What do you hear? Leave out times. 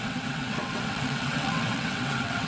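Steady low drone of a standing sleeper express, heard from the conductor's vestibule.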